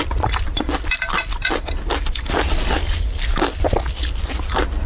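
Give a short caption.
A person eating close to the microphone: crunching and chewing, with many sharp mouth clicks.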